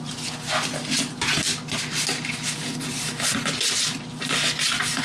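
Pokémon trading cards sliding and flicking against each other in the hands as a freshly opened booster pack is sorted: faint, scattered soft clicks and rubs.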